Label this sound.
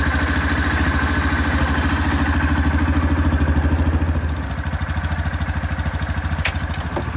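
engine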